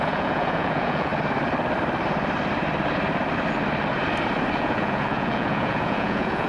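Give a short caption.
Helicopter running steadily and loudly, its rotor and engine making one continuous noise.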